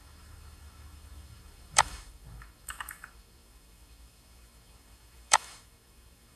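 A few separate clicks of a computer keyboard and mouse: a sharp one about one and a half seconds in, a quick run of lighter clicks a second later, and another sharp one nearly five and a half seconds in.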